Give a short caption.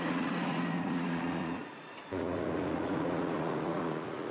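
City transit bus driving past close by: engine running with tyre and road noise.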